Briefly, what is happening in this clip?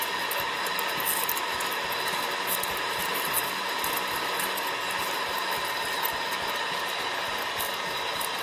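Large twist drill boring into a solid aluminium block on a milling machine: a steady machining tone with scattered ticks as the chips break off.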